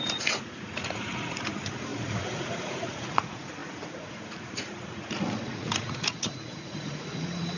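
Low, steady engine hum with scattered sharp clicks and scrapes of tools on concrete blocks and gravel.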